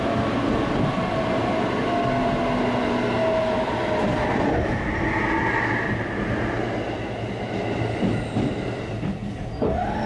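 Running noise heard inside a JR Kyushu 817-series electric train as it slows for a station: wheels on the rails under a motor whine that falls in pitch about three and a half to four and a half seconds in. Another train passes close alongside on the next track, and a fresh whine starts near the end.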